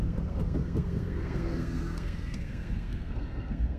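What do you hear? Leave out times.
Road traffic passing on the carriageway beside the pavement over a steady low rumble.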